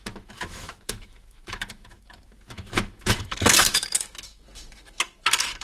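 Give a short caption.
Hard plastic parts of an HP Photosmart C3180 printer clicking, knocking and clattering as its black plastic paper-feed assembly is worked loose by hand and lifted out.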